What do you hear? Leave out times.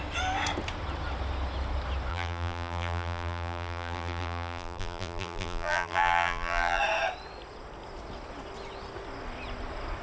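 Hmong black-meat roosters crowing.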